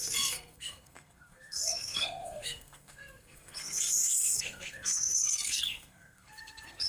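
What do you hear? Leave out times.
Garden birds calling: bursts of rapid high chattering with wing flaps.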